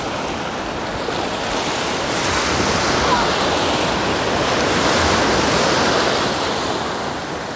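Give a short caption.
Surf breaking on a shallow sandy beach.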